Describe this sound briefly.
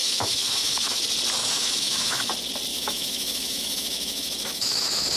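Western diamondback rattlesnakes rattling: a steady, high, dry buzz of defensive warning.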